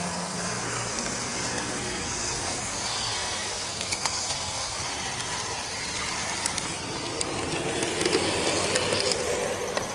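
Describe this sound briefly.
N-gauge model train running along outdoor track, heard from a camera riding on it: a steady whirring hiss from the small motor and wheels.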